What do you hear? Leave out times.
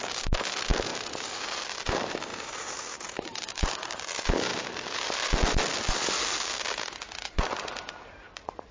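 Fireworks display.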